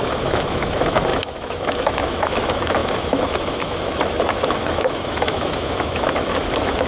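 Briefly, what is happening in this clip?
Heavy storm rain pattering on a window pane: a steady dense hiss full of sharp drop ticks, with a few brief dropouts.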